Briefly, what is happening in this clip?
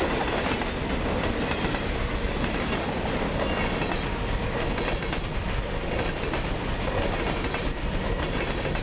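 Freight cars rolling past close by: a steady rumble of steel wheels on the rails, with the wheels clacking on the track.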